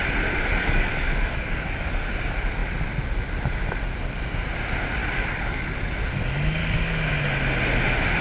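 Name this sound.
surf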